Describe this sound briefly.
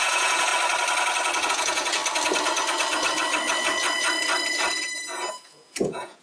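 Wood lathe running while a scraper made from a file, held on the cross slide, cuts an out-of-round rowan-wood blank on the faceplate.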